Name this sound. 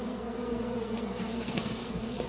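buzz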